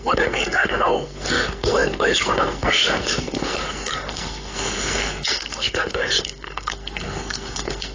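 Close-miked mouth sounds of licking coconut yoghurt off the fingers: wet lip smacks and clicks, with a longer breathy hiss about five seconds in.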